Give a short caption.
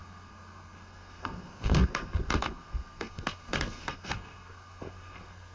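Small dog chewing on a chew bone.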